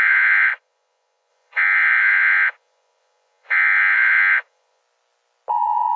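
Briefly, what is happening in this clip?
Emergency Alert System signal.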